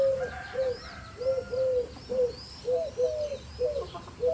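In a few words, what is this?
chicken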